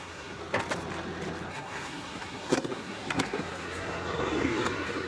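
Loud rustling and scraping handling noise as the camera microphone rubs against fabric, with several sharp knocks and a louder scraping swell in the second half.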